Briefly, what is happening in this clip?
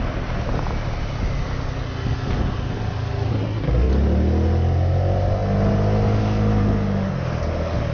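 Motorcycle engine running under way while being ridden.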